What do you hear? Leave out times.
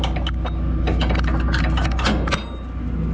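Claas Lexion 670 combine harvester's diesel engine running steadily, heard from inside the cab.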